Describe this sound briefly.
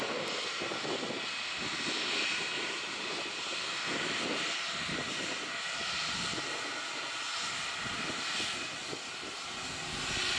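Airbus A320 jet airliner taxiing past, its twin jet engines at low taxi thrust making a steady rush with a whine.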